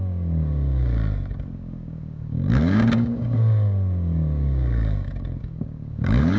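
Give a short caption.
Honda Civic Type R FK8's turbocharged 2.0-litre four-cylinder through a Fi Exhaust valved system, revved from idle.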